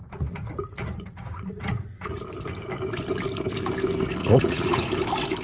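Water pouring in a steady stream from the opened hot-water service port of a tankless water heater into a stainless steel bowl, draining the water trapped in the heater. A few light clicks come first, and the pour sets in about one and a half seconds in and grows louder.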